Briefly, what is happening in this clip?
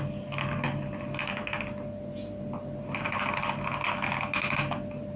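Crisp crackling and scraping from the finished burgers and fried potato wedges being handled on a wooden board, in three bursts, over a faint steady hum.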